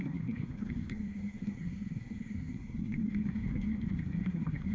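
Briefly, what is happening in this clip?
Scuba regulator breathing underwater.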